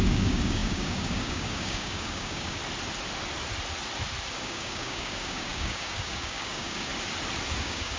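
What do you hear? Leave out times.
Heavy rain falling steadily in a thunderstorm.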